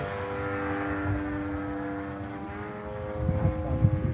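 Radio-controlled model airplane in flight overhead, its motor and propeller giving a steady pitched drone that dips slightly about halfway through. Low rumble in the last second or so.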